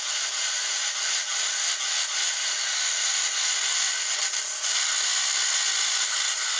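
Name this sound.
chop saw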